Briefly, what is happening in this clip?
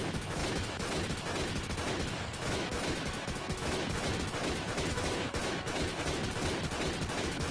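Nonstop rapid gunfire from a shotgun and a pistol, shot after shot without a break.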